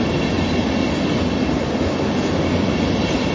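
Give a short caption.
Railjet passenger coaches running past along a station platform: a steady rumble of wheels on rail with an even low hum.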